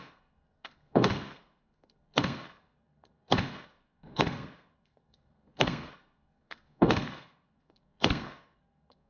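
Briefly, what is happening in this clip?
1911 pistol shots in an indoor range.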